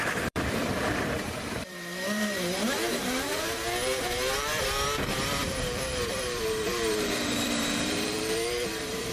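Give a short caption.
Formula One turbo V6 hybrid engines heard from the onboard camera. The engine pitch climbs and drops sharply at each upshift.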